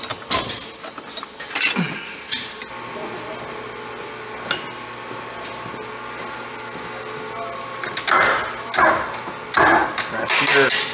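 Sharp metal knocks and clanks from a hand-lever arbor press and the parts under it as the splined gear hub of a Bridgeport step-pulley head is pressed out of its bull gear housing. The loudest strikes come in a cluster in the last few seconds. A faint steady machine hum from the shop runs underneath.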